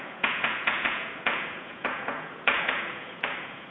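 Chalk writing on a chalkboard: an uneven run of sharp taps, each trailing into a short scratch, about three strokes a second.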